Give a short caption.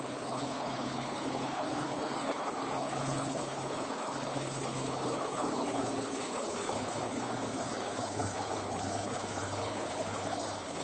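International Harvester 1086's six-cylinder diesel pulling a weight-transfer sled at full throttle, a loud, steady engine note.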